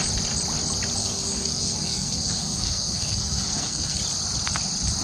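Steady high-pitched insect chorus, with a faint regular pulse above it, over a low rumble.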